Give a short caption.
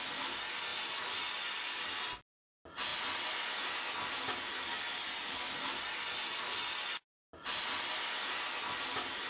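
Sandblasting gun firing abrasive at a rusty steel blade in a blast cabinet, stripping the rust.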